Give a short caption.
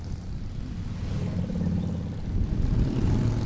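Cruiser and touring motorcycles riding past in a long procession, one after another; the engine sound swells and fades as each bike goes by.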